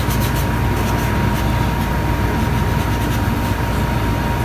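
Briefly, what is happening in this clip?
Soft scratchy rubbing and dabbing of a cotton wad on EVA foam, shading a craft piece around the eyes, over a faint steady tone.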